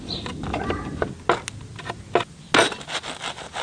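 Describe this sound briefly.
Food-prep sounds of clicks, knocks and scrapes on a wooden cutting board.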